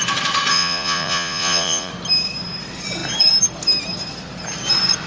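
Metal gym equipment squealing and clinking: a sharp, high squeal starts just after the beginning and lasts about a second, followed by scattered shorter squeaks and clinks.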